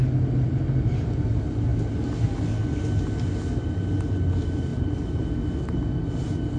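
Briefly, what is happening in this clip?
Siemens Nexas electric train heard from inside the carriage, running along the track with a steady low rumble of wheels on rail.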